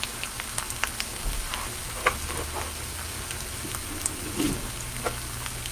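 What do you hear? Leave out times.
Eggs frying gently in butter in a cast iron pie plate over low-medium heat: a faint, soft sizzle with scattered small crackles and pops.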